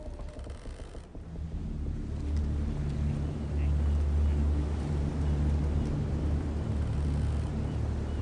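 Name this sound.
rumble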